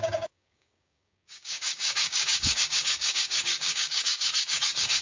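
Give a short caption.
A metal file rasping along the blade of old forged-steel scissors, with a steady ringing tone. After a brief silence it gives way to louder, fast back-and-forth hand sanding of the rusty steel blade with sandpaper.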